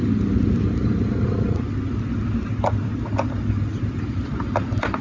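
A handful of sharp plastic clicks in the second half as a Lego minifigure is handled and pressed onto the studs of a Lego boat's deck, the last click the loudest, over a steady low background hum.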